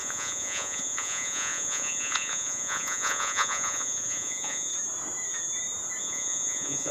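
A steady, high-pitched insect chorus, with short scrapes and clicks of a knife blade cutting along a queen snapper's backbone and against a plastic cutting board.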